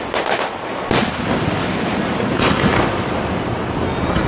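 Aerial fireworks shells bursting: a quick run of four sharp bangs in the first half second or so, the loudest bang about a second in, and one more at about two and a half seconds, each with a short echoing tail.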